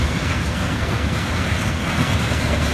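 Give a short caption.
CSX coal train's open hopper cars rolling past at close range: a steady rumble with the repeated clickety-clack of wheels over the rail joints.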